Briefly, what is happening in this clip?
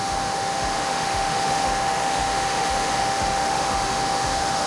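Steady mechanical whirr of workshop machinery, with a constant high-pitched whine running through it.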